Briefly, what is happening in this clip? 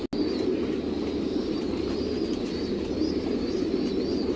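A large flock of caged pigeons cooing together as a dense, steady low drone.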